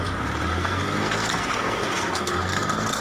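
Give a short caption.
Massey tractor's engine running under load, driving a post hole digger auger through hard, stony soil.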